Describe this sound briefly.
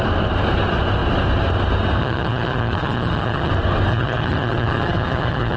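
Cessna 172's piston engine and propeller running steadily, heard inside the cabin as a strong low drone with a rush of air over it, on final approach to landing.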